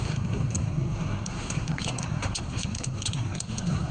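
Small metal hand tools clinking and ticking against metal fittings, scattered sharp clicks that come thicker in the second half, over a steady low hum.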